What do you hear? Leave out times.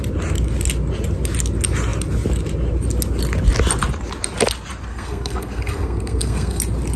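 Standard poodle puppy quietly mouthing and chewing a plush fox toy: soft scattered clicks and rustles.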